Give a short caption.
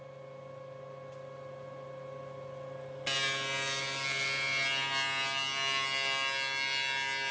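Industrial thickness planer running, a steady motor hum with the hiss of boards being planed.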